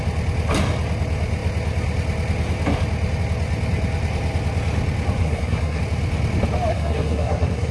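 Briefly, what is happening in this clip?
Kubota U55-4 mini excavator's diesel engine running steadily, a continuous low drone.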